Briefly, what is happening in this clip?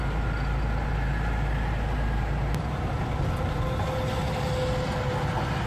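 Inside a semi truck's cab at highway speed: a steady low drone of the diesel engine mixed with tyre and road noise.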